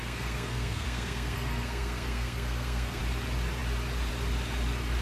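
Steady low hum with a faint even hiss: indoor room noise, with one sharp click just before the end.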